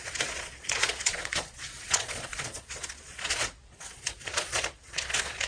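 Advertisement paper crinkling and rustling in irregular spurts as hands fold and press it tight around a small rock.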